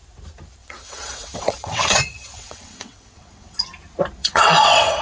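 A man drinking cold water from a glass, with quiet swallowing sounds. A sharp clink comes about two seconds in, and a breathy exhale comes near the end.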